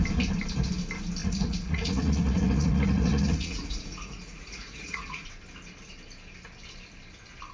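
Water spraying and splashing inside a Thermador Emerald dishwasher during a wash, over the low steady hum of its circulation pump. After about three and a half seconds the spray drops away to quieter dripping.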